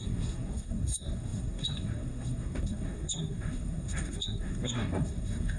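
Marker writing on a glass lightboard: a handful of short, high squeaks among faint scratchy strokes, over a steady low hum.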